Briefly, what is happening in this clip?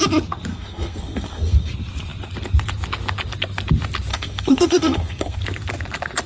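Newborn Nigerian Dwarf goat kid bleating.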